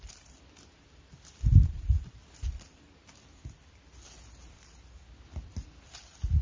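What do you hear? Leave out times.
Light rustling and crackling of someone moving over the forest floor while foraging for mushrooms.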